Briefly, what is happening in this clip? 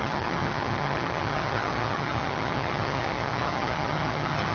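A steady, even hiss of background noise, with no distinct sound standing out.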